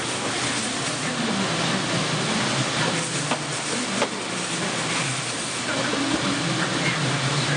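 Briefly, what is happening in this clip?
Steady, loud hiss of workshop machinery with a wavering low hum underneath and a few faint clicks.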